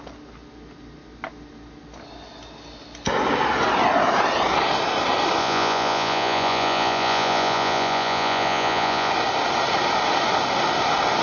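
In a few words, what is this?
propane torch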